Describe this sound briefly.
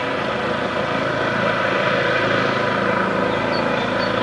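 Eurocopter EC135 police helicopter flying overhead: steady turbine and rotor noise with a whine of several held tones from the shrouded fan tail rotor.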